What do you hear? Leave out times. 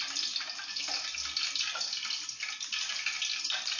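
A steady high hiss, with faint scattered taps and rustles as squid rings are pressed into breadcrumbs and flour on steel plates.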